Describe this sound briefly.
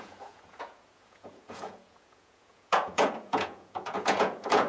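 Door of a Hotpoint Aquarius+ TVF760 tumble dryer being pulled open and handled.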